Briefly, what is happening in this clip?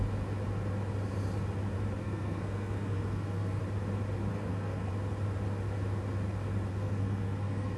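Steady low mechanical hum.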